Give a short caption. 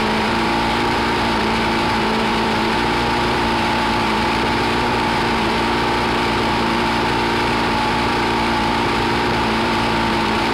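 Johnson 140 hp V4 two-stroke outboard running loud out of the water on a garden-hose flush, holding a steady idle.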